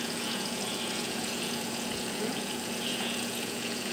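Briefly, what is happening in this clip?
Chicken pieces deep-frying in a pan of hot oil: a steady sizzle of bubbling oil.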